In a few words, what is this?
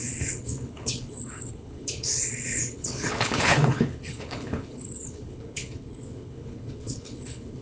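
marmoset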